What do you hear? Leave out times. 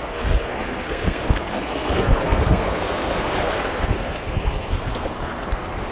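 Wind buffeting the microphone in low gusts over the steady wash of sea water.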